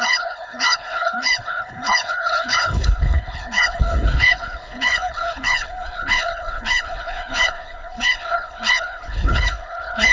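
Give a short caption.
Snow geese calling: a constant chorus of many overlapping high, yelping honks, with a few low thuds.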